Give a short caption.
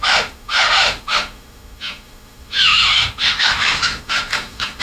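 Red foxes gekkering.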